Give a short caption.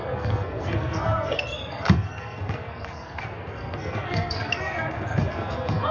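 Basketball game sounds on a hardwood gym floor: a ball bouncing, short high sneaker squeaks and a steady chatter of voices from players and spectators.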